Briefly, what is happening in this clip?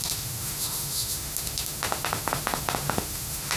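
Fast tapping of long acrylic fingernails on a small white plastic container: quick, light, crisp clicks in bursts with short pauses between them.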